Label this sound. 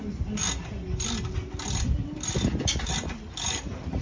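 ratchet wrench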